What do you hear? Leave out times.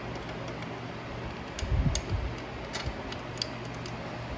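Steady shop fan hum.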